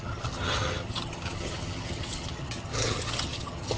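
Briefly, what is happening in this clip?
Biting and chewing a fried chicken drumstick with a crisp seasoned coating, close-miked: scattered soft crunches and clicks as the crust and meat are chewed.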